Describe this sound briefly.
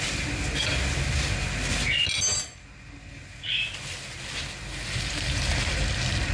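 Orange juice, water and orange-peel strips boiling hard in a pan, a steady bubbling sizzle with scattered pops, boiling down to drive off the added water.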